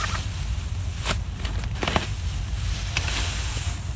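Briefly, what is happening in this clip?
Pitchfork lifting and tossing dry straw from a round bale, the straw rustling and crackling in uneven strokes.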